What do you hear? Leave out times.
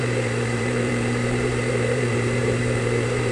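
Steady electric motor hum at an even pitch.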